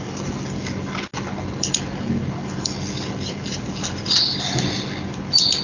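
A few small sharp clicks, a pair about two seconds in, a single one about a second later and another pair near the end, with a brief scratchy rustle in between, over a faint steady hum.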